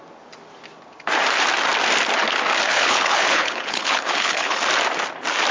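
Plastic greenhouse sheeting rustling and crinkling close to the microphone. It starts suddenly about a second in and goes on loudly.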